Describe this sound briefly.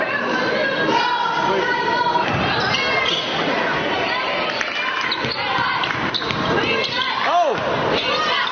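Basketball game sound in an echoing gym: the ball bouncing on the hardwood under a steady mix of many voices from players, cheerleaders and spectators.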